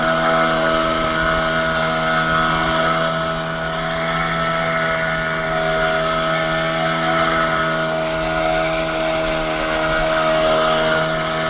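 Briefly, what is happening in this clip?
Small boat's outboard motor running steadily at speed.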